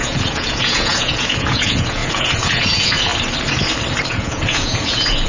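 Breaded chicken wings deep-frying in a wok of hot oil: a steady sizzle full of small crackles and pops.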